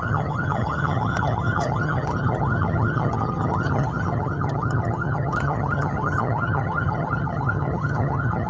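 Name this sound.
siren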